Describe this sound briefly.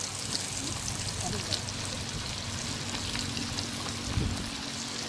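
Chicken kola urundai (spiced minced-chicken balls) deep-frying in a kadai of hot oil, the oil sizzling and crackling steadily around them.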